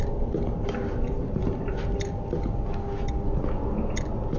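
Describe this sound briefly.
Dense, close crackling and sticky crunching.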